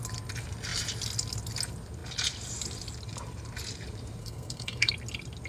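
Orange juice dripping and trickling into a bowl as a halved orange is squeezed by hand: faint, scattered soft drips.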